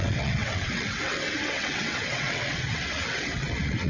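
Steady background noise of a crowded hall, an even hubbub with no distinct events.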